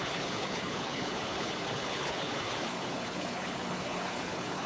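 Steady mechanical drone of engines running on a fire scene, without pauses or distinct strikes. A steady low hum joins about three seconds in.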